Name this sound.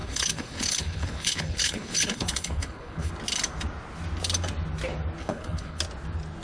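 ratchet wrench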